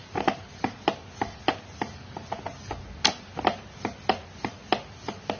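Wooden rolling pin rolling out dough thin on a wooden rolling board, giving a quick series of light knocks, about three or four a second.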